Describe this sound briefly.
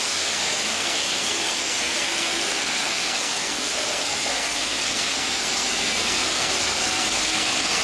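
Steady, continuous rainfall, an even hiss throughout.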